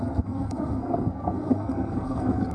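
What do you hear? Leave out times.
Riding noise from a cyclocross bike racing over a muddy course: wind rushing over the microphone, tyres rolling through mud, and frequent small rattles and knocks from the bike over rough ground.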